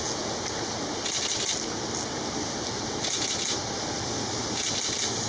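Camera shutter firing in three quick bursts of three or four frames each, about two seconds apart.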